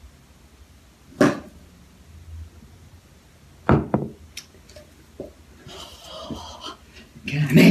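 Two sharp clicks about two and a half seconds apart from putting on carpet: a golf putter striking a golf ball, and the ball or club knocking, the second click the louder. A voice starts near the end.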